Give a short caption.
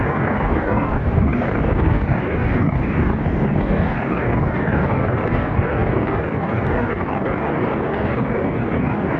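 Strong wind buffeting the microphone: a loud, steady rushing noise with no let-up.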